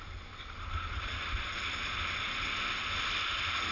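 Skis sliding and scraping over snow while turning, a hiss that grows louder near the end, over a low wind rumble on the microphone with one sharp thump about one and a half seconds in.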